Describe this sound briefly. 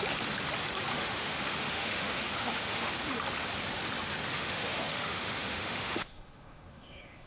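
A faint steady hiss.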